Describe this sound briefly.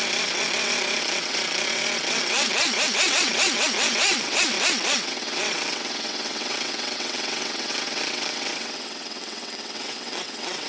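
Small single-rotor O.S. Wankel glow-fuel (nitro) rotary engine running.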